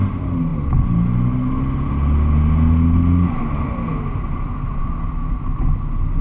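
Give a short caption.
Car engine and road noise heard from a camera mounted on the outside of the car, the engine speeding up through the gears several times, its pitch rising and dropping back at each change.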